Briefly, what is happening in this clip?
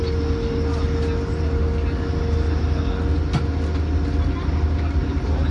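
Cabin of a moving passenger train: a steady low rumble with a constant hum, and a few scattered clicks and knocks.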